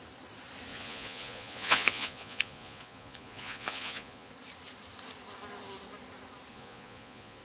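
A bee buzzing with a steady hum, the pitch wavering briefly about five and a half seconds in as it moves. A few sharp clicks, the loudest sounds here, come around one and a half seconds in and once more about three and a half seconds in.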